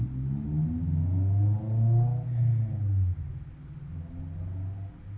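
A motor vehicle engine revving up: its low note climbs steadily for about three seconds, then settles into steady running.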